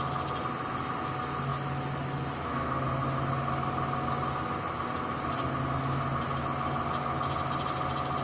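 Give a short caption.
Mobile crane's engine idling steadily, heard from inside the operator's cab as an even, unbroken hum.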